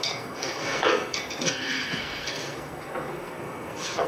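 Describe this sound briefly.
Scattered metallic clinks and knocks of tools and parts being handled on a Bedford RL engine block during dismantling.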